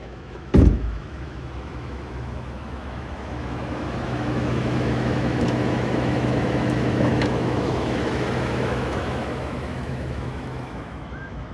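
A truck door shuts with a thump about half a second in. Then a 2010 Ford F-150's engine idles steadily with the air conditioning on, growing louder through the middle and easing off near the end. The owner takes the slight noise left in this high-mileage engine after a new timing chain set for normal valve ticking.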